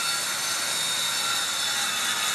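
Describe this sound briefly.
Corded circular saw with a wood-cutting blade running steadily as it cuts through a sheet of high-density polyethylene.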